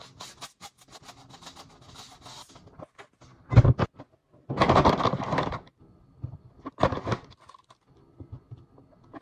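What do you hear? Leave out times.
Kitchen prep sounds.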